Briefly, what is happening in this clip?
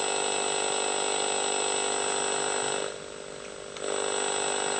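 Sony Watchman FD-30A pocket TV's speaker turned up, giving only steady noise with a buzz and a thin high whistle. No programme sound comes through because the US-standard set's sound carrier does not match the local broadcast.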